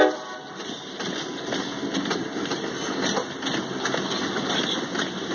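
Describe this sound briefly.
Passenger cars of a diesel-hauled train rolling past at close range, with a steady rumble of wheels on the rails.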